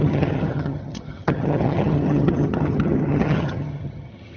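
BMX bike on duct-tape tires rolling over plywood skatepark ramps, a loud, dense rumble. It fades off, then starts again suddenly about one and a half seconds in and once more near the end.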